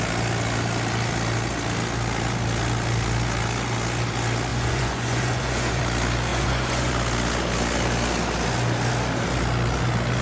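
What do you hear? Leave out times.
Diesel engines of Mahindra 475 tractors running steadily as the loaded tractors drive along the road: an even, low engine hum that barely changes in pitch.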